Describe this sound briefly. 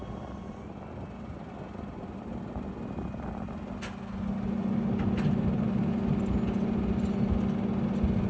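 Motor vehicle running, a steady engine hum over rumbling noise with a few knocks.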